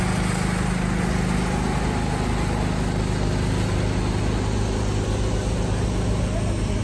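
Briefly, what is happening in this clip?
City street ambience.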